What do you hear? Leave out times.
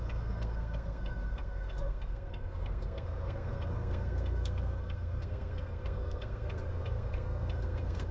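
Semi-truck's diesel engine running under way, heard from inside the cab as a steady low drone with road noise.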